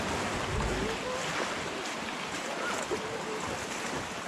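Steady wash of wind and small waves lapping at the rocky shoreline, with a low thump about half a second in.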